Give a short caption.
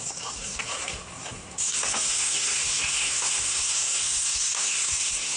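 Whole pigeon searing in hot fat in a skillet.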